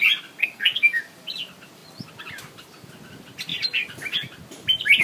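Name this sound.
songbird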